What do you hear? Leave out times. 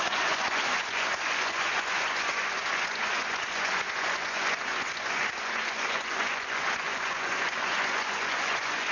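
Audience applauding: dense, steady clapping that starts just after a violin and piano piece ends.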